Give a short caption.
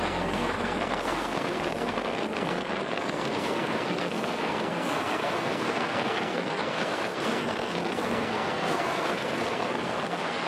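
Wind rushing over the microphone of a handlebar-mounted camera on a moving vintage Vespa scooter, steady at cruising speed, with the scooter's two-stroke single-cylinder engine a faint hum beneath the wind.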